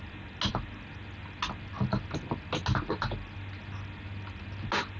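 Computer keyboard keystrokes clicking in short irregular runs with pauses between them, the loudest a single sharp key strike near the end.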